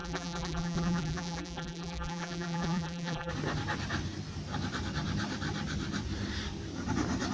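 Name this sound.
pencil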